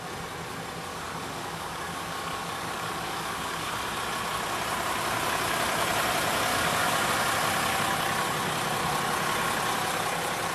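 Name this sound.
truck engine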